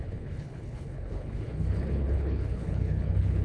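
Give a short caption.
Volvo B7RLE bus's rear-mounted diesel engine and driveline heard from inside the passenger cabin as the bus drives.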